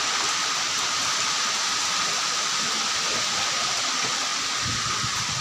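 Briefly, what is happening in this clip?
Steady hiss of typhoon rain falling, mixed with wind in the trees and banana leaves.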